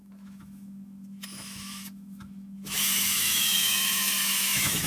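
Electric drill running, then from about three seconds in boring a hole through the wall of a 2-inch PVC pipe, much louder as the bit cuts.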